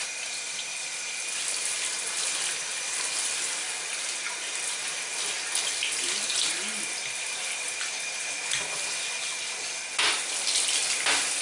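Water spraying from a handheld shower head onto a wet cat in a bathtub, a steady hiss with a faint high whine underneath. Two sharp knocks about a second apart near the end, the first the loudest sound.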